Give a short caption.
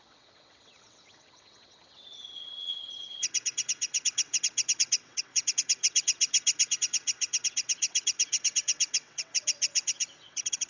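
Black-headed sibia singing.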